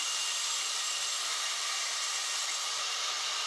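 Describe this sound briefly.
Large sawmill band saw running steadily and cutting through a log, a continuous hissing whine.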